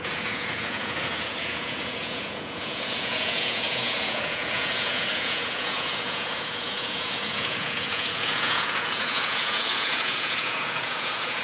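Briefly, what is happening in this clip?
AHM HO-scale Burlington Northern diesel locomotive model, freshly cleaned and lubricated, running on the track: its small motor and gears whir and its wheels rattle on the rails.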